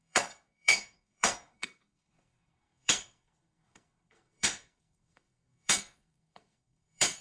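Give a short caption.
Hammer blows on a hot steel bar on an anvil, each a sharp ringing strike.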